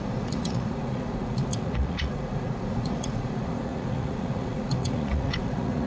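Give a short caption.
Sparse, irregular clicks of a computer mouse and keyboard as vertices are selected and moved, over a faint steady hum.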